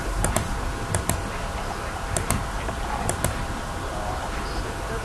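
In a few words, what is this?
computer mouse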